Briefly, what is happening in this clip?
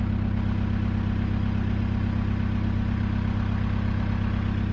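An engine idling steadily.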